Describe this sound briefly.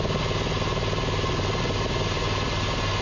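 Helicopter's turbine engine and rotor running, a loud steady drone with a fast low throb.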